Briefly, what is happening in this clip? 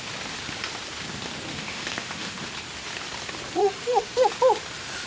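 Wood campfire crackling with scattered sharp pops over a steady hiss.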